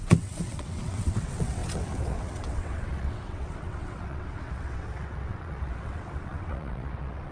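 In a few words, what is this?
car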